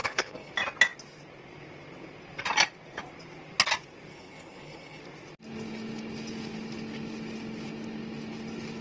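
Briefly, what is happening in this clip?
Scattered clinks and knocks of kitchenware: a stainless steel mixing bowl and plates handled on a countertop, over a steady low hum.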